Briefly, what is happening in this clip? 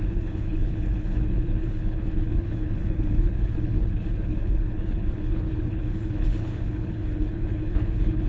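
KiHa 40 diesel railcar running, heard from inside the passenger cabin: a steady low rumble and drone from its non-direct-injection DMF15HSA diesel engine and running gear.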